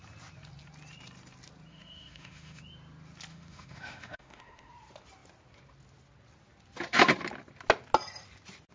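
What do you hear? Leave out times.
A kitchen cleaver chopping fish on a hard slab.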